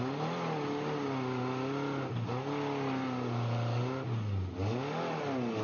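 Suzuki four-wheel-drive off-roader's engine revving hard under load as it climbs a steep dirt bank, its pitch swinging up and down several times, with a brief dip about four seconds in.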